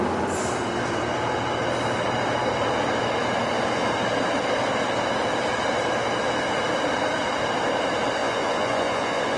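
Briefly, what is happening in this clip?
Diesel locomotive of an iron ore train passing close.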